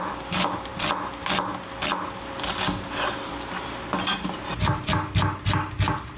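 Chef's knife slicing a red onion into strips on a wooden cutting board: the blade knocks on the board about twice a second, then after a short pause comes a quicker run of cuts, about three a second.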